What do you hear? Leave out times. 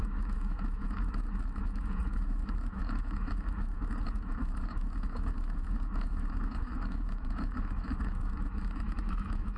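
Steady rumble of wind rushing over the microphone of a camera mounted on a road bike moving at speed.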